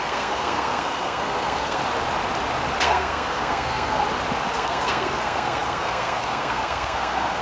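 Steady hiss of rain falling, with a brief distant shout a little after two and a half seconds in.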